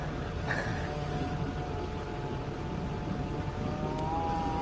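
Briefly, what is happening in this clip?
An engine running steadily, its pitch wavering slowly up and down, over a lower steady hum.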